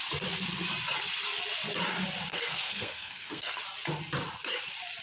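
Maggi noodles sizzling in hot oil and dried-chilli-garlic tadka in a kadhai while a metal spatula stirs and tosses them, with scattered clicks and scrapes of the spatula against the pan, more frequent in the second half.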